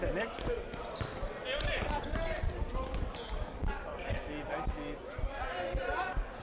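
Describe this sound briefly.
A basketball bouncing on a hard court in irregular thumps during a pickup game, with players' voices talking and calling out over it.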